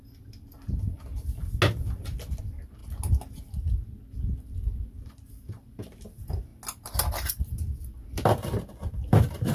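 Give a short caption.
Small metal epoxy tins being handled: a screwdriver clicks and scrapes at a tin's lid.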